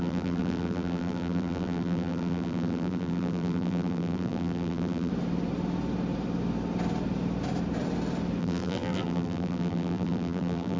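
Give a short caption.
Keisei 3000 series electric commuter train standing at a stop signal, heard from inside the passenger car: a steady low hum from the stationary train's onboard equipment, with no motor sound, and a few faint clicks.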